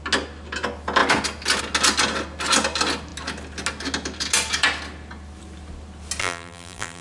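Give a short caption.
Scattered metallic clicks and scrapes of a screwdriver working the screws on an espresso machine's metal front cover.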